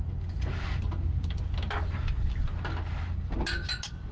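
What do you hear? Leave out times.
Scattered small clicks, knocks and a brief rasp from hands handling an air-horn solenoid, air lines and wiring under a pickup, over a steady low hum.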